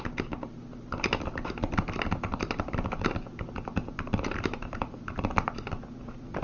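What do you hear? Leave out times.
Fast typing on a KBDfans KBD75 v3.1 mechanical keyboard fitted with lubed and filmed Gateron Silent Black switches, Gateron Ink Gold stabilizers and OEM Dolch keycaps.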